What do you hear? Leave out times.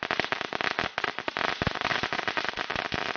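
A long string of firecrackers going off, the bangs packed so close together that they form one continuous rapid crackle with no let-up.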